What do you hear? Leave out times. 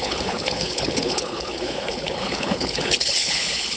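Cyclocross bike ridden hard over bumpy grass and dirt, heard through a camera mounted on the bike: a constant rattle and rumble of tyres, chain and frame. The sound drops out briefly a few times along the way.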